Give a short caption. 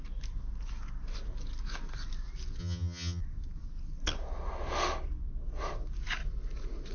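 Light clicks, scrapes and rustles of hand work on a cylinder head while tappet clearances are checked.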